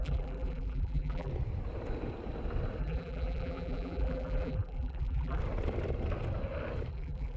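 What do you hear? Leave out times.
Mountain bike rolling fast down a loose gravel trail: a steady rumble of tyres and wind buffeting the microphone.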